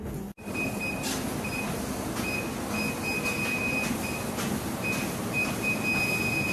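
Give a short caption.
Motorised home treadmill running: a steady rumble of motor and belt with a high whine that comes and goes, and a few sharp clicks.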